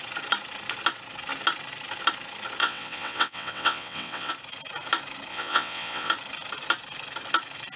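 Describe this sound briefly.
A Cheddar Models Pipit single-cylinder oscillating steam engine drives a toy line shaft through coiled-spring belts.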